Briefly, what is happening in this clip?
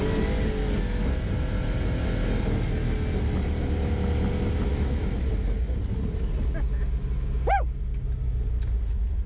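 Truck's swapped 6.0-litre LS V8 running under load on a climb, its revs rising and falling in two long surges over a steady heavy rumble.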